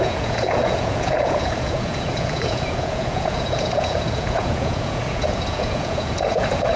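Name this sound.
water splashing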